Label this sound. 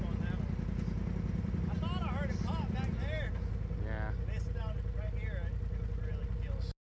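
UTV engine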